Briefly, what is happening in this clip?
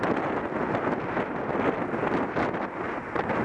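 Wind rushing over a helmet-mounted camera's microphone as a road bike moves at racing speed, steady and loud, with scattered brief clicks and knocks throughout.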